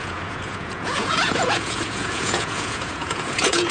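Zipper on a nylon duffel bag being pulled open with a rasping run, followed near the end by a few sharp knocks as gear is lifted out of the bag.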